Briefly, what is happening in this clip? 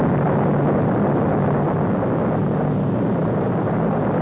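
Atomic bomb explosion on an old newsreel soundtrack: a loud, steady rumbling roar.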